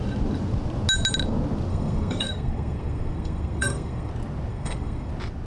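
A spoon tapping a bowl: sharp ringing clinks, one every second or so, the first a quick double.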